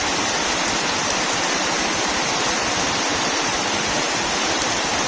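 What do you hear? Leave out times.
Steady rain falling on leaves and wet muddy ground: an even hiss with no breaks.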